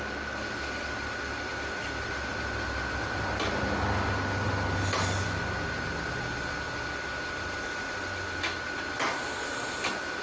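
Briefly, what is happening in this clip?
Millport Model 2S milling machine cutting metal.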